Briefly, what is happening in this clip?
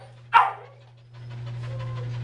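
Dogs barking in animal-shelter kennels.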